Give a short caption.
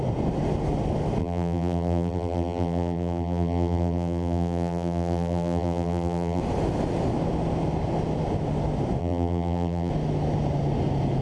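Motorcycle engine running under heavy wind rush on the microphone, its note slowly rising and falling with the throttle through the bends.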